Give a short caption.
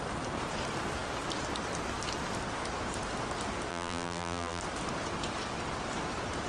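Steady rain falling: a constant hiss with many small, sharp drop ticks scattered through it.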